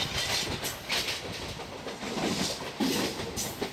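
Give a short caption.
A moving train running along the track, heard from aboard the carriage: a steady rumble of the wheels with irregular clattering knocks as they pass over rail joints.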